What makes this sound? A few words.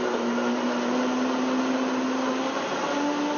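blender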